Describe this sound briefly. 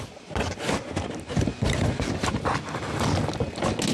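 Plastic toy train track pieces clattering and rustling as they are rummaged through in a box, with irregular clicks and knocks.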